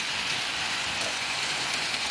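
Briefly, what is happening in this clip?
Märklin model train running on the layout's track.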